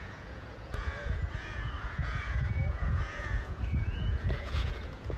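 Crows cawing, many short calls overlapping, over a steady low rumble.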